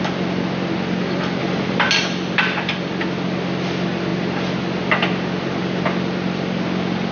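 Sharp metal clanks and knocks of heavy steel parts being handled at a 50-ton shop press as its bed is lowered one pin hole, several together about one and a half to two and a half seconds in and lighter ones later. A steady hum runs underneath.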